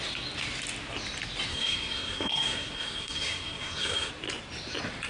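Spoon clinking against a bowl during eating: a run of small light clinks, with one sharp ringing clink about two and a half seconds in.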